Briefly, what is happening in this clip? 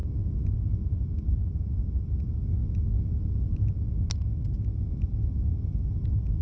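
Jet airliner heard from inside the cabin as its engines spool up for takeoff.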